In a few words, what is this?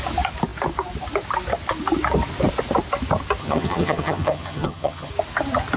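spoon in bowl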